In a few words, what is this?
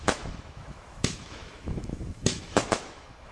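fireworks battery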